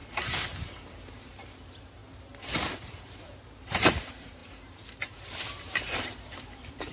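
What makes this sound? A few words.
scythe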